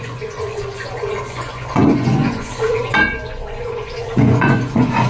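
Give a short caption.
A few sharp metallic knocks and clinks of cookware against a steel gas stove, some ringing briefly, over a steady background hiss.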